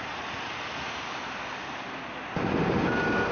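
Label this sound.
reversing alarm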